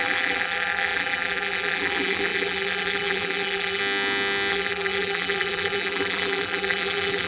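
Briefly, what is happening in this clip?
AC square-wave TIG arc on aluminum plate, set to a balanced 50/50 wave.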